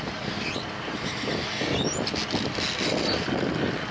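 A fishing boat's engine rumbling at sea, with wind buffeting the microphone.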